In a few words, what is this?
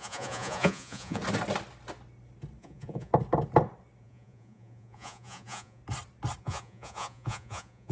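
paintbrush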